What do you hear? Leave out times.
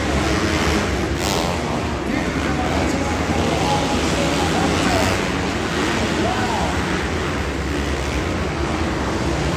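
Dirt bikes racing around an indoor arenacross track, their engines revving up and down through the corners, over a steady din of crowd and voices.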